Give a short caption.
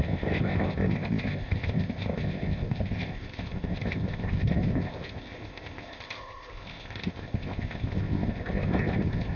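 Scuba breathing through a regulator underwater.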